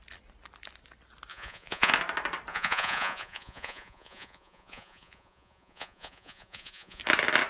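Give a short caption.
Hands squeezing and kneading thick homemade slime packed with glass pebbles: wet crackling and popping squishes in irregular bursts, with quieter pauses between handfuls.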